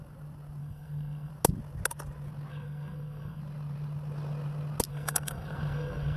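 .22 LR rimfire target rifle fired twice, about three seconds apart: two sharp shots, each followed shortly by a couple of fainter clicks, over a steady low hum.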